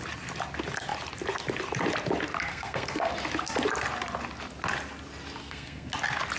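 A spoon stirring thick cassava cake batter in a plastic mixing bowl: irregular scraping, clicking and wet squelching, pausing briefly about five seconds in before the stirring resumes.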